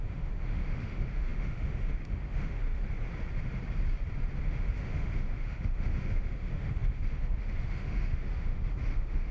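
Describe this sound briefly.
Wind buffeting the microphone on the deck of a catamaran under sail, with the steady rush of sea water past the hulls.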